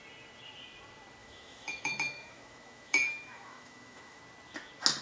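A metal spoon clinking against a glass coffee jar, twice about two seconds in and once more sharply a second later, each with a short ring. The glass jar is then set down on a wooden table with a knock near the end.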